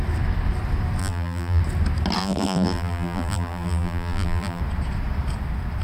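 A screwdriver clattering onto the work table in a short cluster of sharp knocks about two seconds in, among light handling of small parts. A low steady rumble runs underneath.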